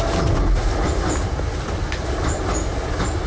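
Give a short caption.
Hankyu 9000 series electric train heard from inside the car while running: a steady low rumble of wheels on rail, with occasional knocks over rail joints and a few faint high squeaks from the wheels.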